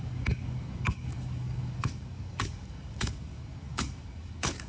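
A short wooden log used as a baton knocking on the spine of a Northern Knifeworks Badger, a small 3-inch-blade CruWear fixed-blade knife, driving it down through a stick to split it. About nine sharp knocks, roughly every half second.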